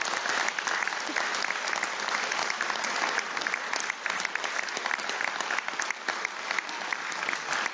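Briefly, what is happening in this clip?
A small audience clapping, with one pair of hands very close to the microphone giving sharper, louder claps over the rest.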